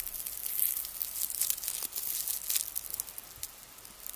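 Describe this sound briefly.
Dried burdock burrs crackling and rustling as they are handled between fingers.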